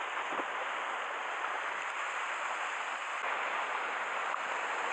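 Sea waves breaking and washing against rocks, a steady rush of surf. One short, brief blip sounds about four and a half seconds in.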